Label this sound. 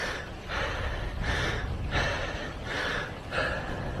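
breathing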